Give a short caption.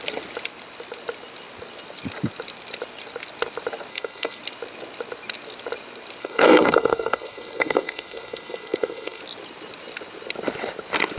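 Muffled underwater water noise picked up by a submerged camera, broken by short bursts of bubbling and rushing water at irregular intervals.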